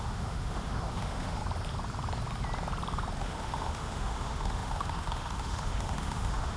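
Water gurgling and trickling against a kayak's hull, a steady fine crackle over a low rumble.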